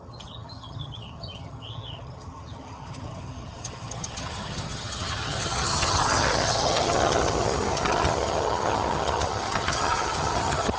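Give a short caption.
A G-scale Aristo-Craft Mikado 2-8-2 model locomotive running on garden-railway track during its break-in run: its electric drive and wheels on the rails give a steady running noise with small irregular clicks.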